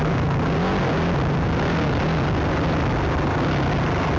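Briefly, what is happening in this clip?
Dirt bike engine heard from the rider's helmet.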